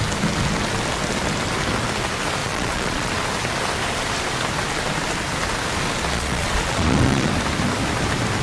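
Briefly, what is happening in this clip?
Steady heavy rain falling on a wet street, with low rumbles swelling up now and then.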